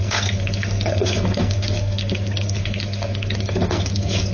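Cumin seeds and bay leaves sizzling in hot oil in an iron kadhai, the cumin crackling after tempering. Scattered clicks come from a steel spatula stirring and scraping the pan; the sharpest is about one and a half seconds in.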